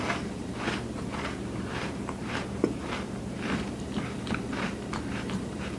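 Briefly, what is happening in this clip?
Close-up chewing of crunchy Cinnamon Toast Crunch cereal in milk.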